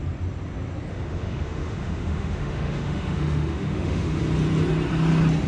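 Street traffic: a steady low rumble, with a car's engine and tyres growing louder from about halfway through as it drives past.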